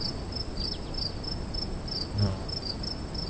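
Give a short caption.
Crickets chirping faintly.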